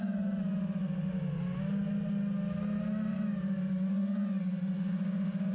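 FPV quadcopter's motors and propellers buzzing steadily, the pitch wavering up and down as the throttle changes.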